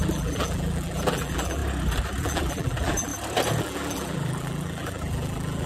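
Small motorbike engine running under load on a steep climb, with scattered rattling knocks as the bike jolts over the broken road.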